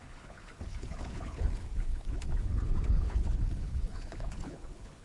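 Wind rumbling on the microphone aboard a small open boat drifting at sea, with water moving against the hull; the rumble grows louder about one and a half seconds in, and a few faint clicks sound over it.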